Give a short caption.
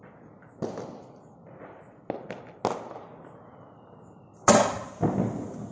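A Sony brand "Xmas tree" ground firework going off. A few scattered pops.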